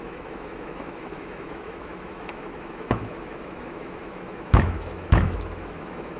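Three sharp knocks on a tabletop over a steady background hum: a light one about three seconds in, then two louder ones about half a second apart.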